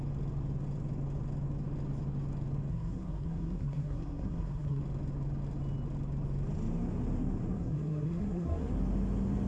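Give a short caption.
Scania OmniCity city bus's diesel engine and drivetrain heard from inside the cabin, a steady low hum.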